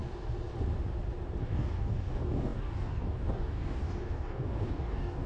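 Wind buffeting the microphone on a bicycle moving at about 25 km/h, a steady low rumble with a faint steady hum underneath.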